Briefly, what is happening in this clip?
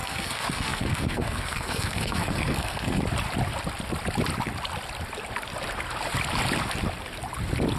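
Wind buffeting the microphone over water rushing and splashing along the hull of an inflatable kayak under sail.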